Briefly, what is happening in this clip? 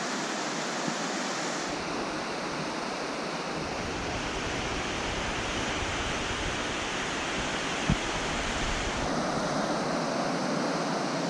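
Whitewater rapids of a mountain river, the Duckabush, rushing over boulders: a loud, steady rush of water.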